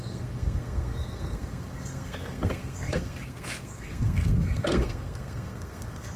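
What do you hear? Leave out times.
Small birds chirping again and again over outdoor background noise.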